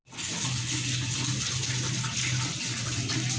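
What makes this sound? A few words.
room noise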